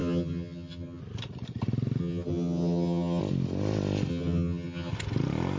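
Small pit bike engine revving up and down in repeated swells as it is ridden hard in tight circles. The revs drop about half a second in and pick up sharply again about two and a half seconds in, with loose gravel scattering under the spinning rear tyre.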